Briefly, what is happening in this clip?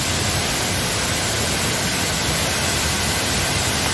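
A tall waterfall rushing: a steady, even wash of noise with no breaks.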